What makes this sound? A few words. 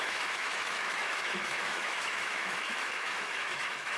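applause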